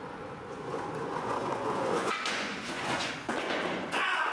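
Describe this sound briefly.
Skateboard wheels rolling over rough asphalt in several long passes, each swelling up and fading away, with a few sharp clacks of the board as it pops or lands.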